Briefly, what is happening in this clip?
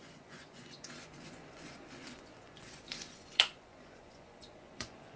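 A kitchen knife taps and scrapes on a wooden cutting board as raw pufferfish pieces are trimmed, with soft wet handling sounds from the fish.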